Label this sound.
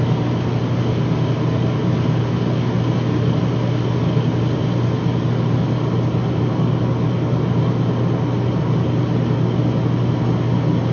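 appliance hum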